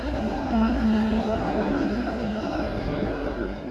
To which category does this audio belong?
Soundscapes > Urban